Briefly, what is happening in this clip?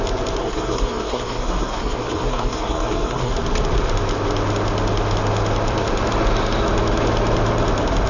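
Car engine and road noise heard from inside the cabin while driving, a steady low rumble.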